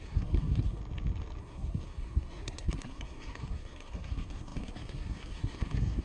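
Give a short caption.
Wind buffeting the microphone of a mountain biker's action camera while the bike rolls along a dirt road, an uneven low rumble that swells and fades, mixed with tyre noise and small clicks and rattles from the bike.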